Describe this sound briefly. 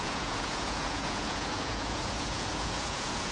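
Steady rain on a wet street with road traffic: an even hiss of rain and wet tyres, with the low rumble of passing vehicles' engines coming and going.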